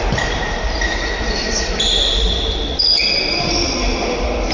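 Futsal play on a sports-hall court: shoes squeaking on the floor in short high-pitched squeals, several starting abruptly about two and three seconds in, with an occasional knock of the ball being kicked.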